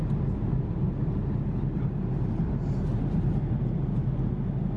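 Steady cabin noise of an Airbus A380 airliner in flight, heard from inside the cabin: a constant low rumble of airflow and engines.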